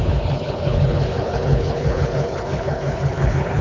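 Diesel locomotive engine running with a steady low rumble as the passenger train rolls past.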